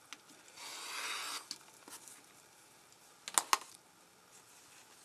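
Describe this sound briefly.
Fabric and cutting tools handled on a cutting table.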